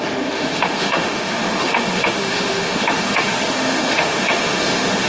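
Rotary semi-automatic mascara filling and capping machine running: sharp clicks in pairs, the two about a third of a second apart, repeating roughly once a second over a steady running noise.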